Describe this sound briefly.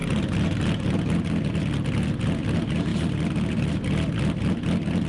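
A 1967 Ferrari 330 P3/4's V12 engine being started. Over a steady low hum there are three short bursts of starter cranking.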